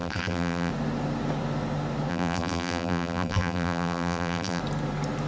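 A few scattered clicks of a computer keyboard and mouse, over a steady low hum.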